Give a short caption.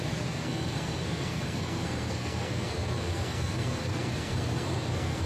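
Breadcrumb processing line machinery running: a steady mechanical hum and whir from the vibrating sieve, conveyors and dryer, with a faint high whine.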